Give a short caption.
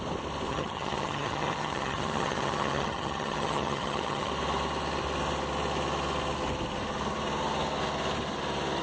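Diesel engine of a Kubota B7000 compact tractor (Zen-Noh badged) running steadily.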